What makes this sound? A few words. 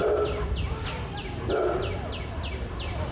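dog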